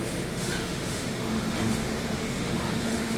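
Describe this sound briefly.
Steady rumble of a moving Metrolink commuter train heard from inside a passenger coach.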